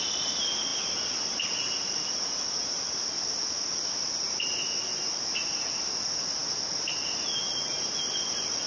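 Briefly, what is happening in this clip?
A steady, high-pitched drone of insects.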